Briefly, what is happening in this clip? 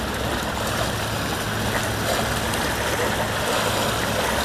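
Steady low hum of boat engines under the wash of waves and wind buffeting the microphone.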